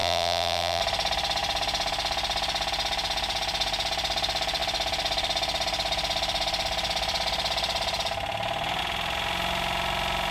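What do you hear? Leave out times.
A homemade tin-can Stirling engine runs at speed, making a continuous fast mechanical running noise. The sound changes a few times as the air valve that regulates its speed is worked.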